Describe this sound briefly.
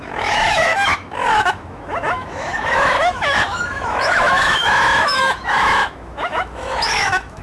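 Amazon parrots calling over and over: a run of loud squawks, whistles and chatter with rising and falling sweeps and only short gaps between calls. These are the contact calls the parrots use to keep in touch with each other.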